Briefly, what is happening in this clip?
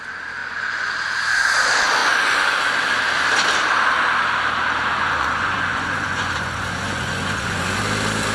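The 1.8 turbo engine of a VW Golf II drag car, first a steady rushing noise.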